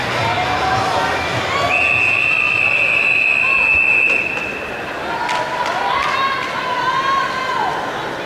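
Referee's whistle at a swim start: one long, steady, high blast of about two seconds, the signal for swimmers to step up onto the starting blocks, over the voices of a crowd in an indoor pool hall.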